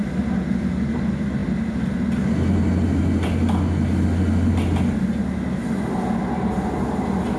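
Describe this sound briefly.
Commercial gas wok burner and kitchen extraction hood running with a steady loud low rumble, with occasional short clanks of metal on metal.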